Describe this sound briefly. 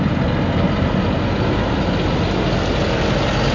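Thaco Forland FC950 4WD truck's diesel engine idling.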